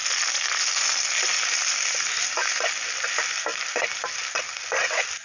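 Chopped onion and garlic sizzling in hot oil in a stainless steel karai for tempering, with a metal spatula scraping and clicking against the pan as it stirs. The sizzling stops abruptly near the end.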